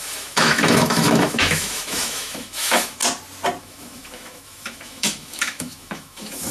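Welding cables handled and a cable connector pushed into a front-panel socket of a welder: a loud rattle and clatter about half a second in, then a series of separate clicks and knocks as the plug is seated and twisted.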